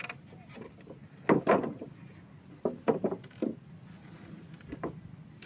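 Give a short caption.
Bursts of sharp hand-tool blows on wood, several quick strikes in a row.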